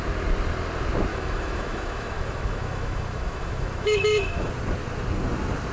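Steady low rumble of a vehicle riding along a street, with a single short horn toot about four seconds in.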